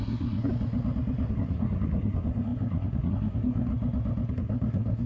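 Suzuki M109R's 1783 cc V-twin running at low revs, a steady, deep, evenly pulsing beat with no revving.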